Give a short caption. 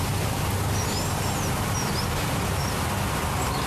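Outdoor background noise: a steady low rumble.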